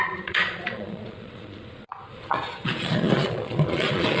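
Aluminium idli plates and pots clinking: two sharp metal knocks in the first second, then, from about halfway, a continuous scraping and rubbing of metal kitchenware as the aluminium batter bowl is handled.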